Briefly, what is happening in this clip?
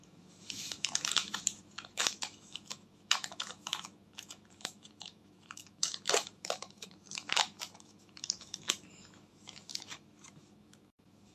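Small plastic zip-lock bags crinkling and crackling in irregular bursts as soft clay is squeezed out of them.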